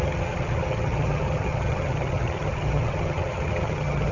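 Low, steady hum.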